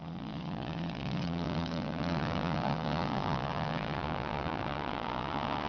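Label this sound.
ambient noise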